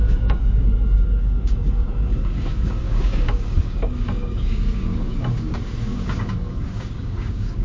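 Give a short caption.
Underground metro train running in its tunnel.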